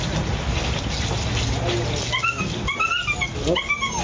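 A husky whining: a run of short, high-pitched whines that bend up and down, starting about halfway through.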